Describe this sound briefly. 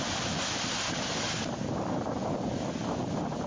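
Wind buffeting the microphone.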